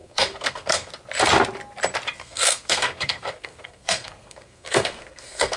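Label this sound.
cordless ratchet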